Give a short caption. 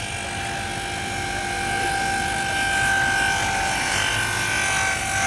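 A small electric motor whirring steadily over street noise.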